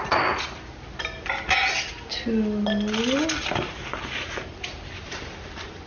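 Glass mixing bowls clinking against each other and the other bowls as they are lifted out of a box, with several sharp clinks, and paper packing wrap rustling in between.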